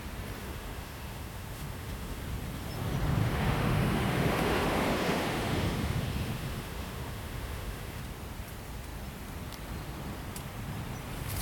青岐, Lieyu Township - sound of the waves
Sound of the waves
Zoom H2n MS +XY